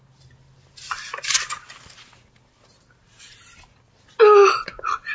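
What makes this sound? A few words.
child voice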